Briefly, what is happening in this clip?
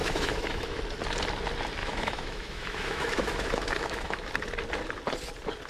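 Kona Rove LTD gravel bike rolling over a rough gravel track on 650b×43c Panaracer GravelKing tyres: continuous tyre noise on loose stones with frequent knocks and rattles, over a deep low rumble.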